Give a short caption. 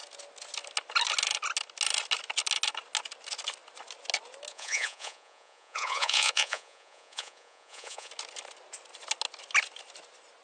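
Steel straightedges scraping, sliding and clinking as they are laid across and lifted off a pine window frame. The sound comes in a string of short bursts with silent gaps between them.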